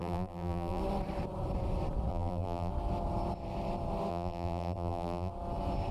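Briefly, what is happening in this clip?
DJI Phantom 2 quadcopter's electric motors and propellers whirring in flight, heard close up from the camera mounted on the drone.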